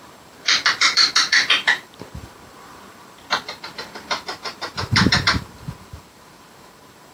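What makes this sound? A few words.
parrot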